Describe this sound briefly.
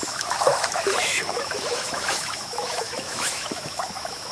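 Shallow creek riffle gurgling and trickling around a wading angler.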